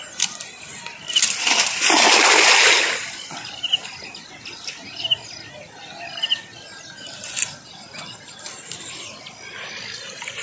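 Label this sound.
cast net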